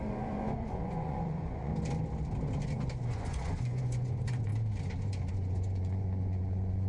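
Škoda Fabia 1.4 rally car's engine heard from inside the cabin. Its pitch falls in several steps as the car eases off, then it runs steady and low for the last few seconds, with scattered clicks and ticks over it.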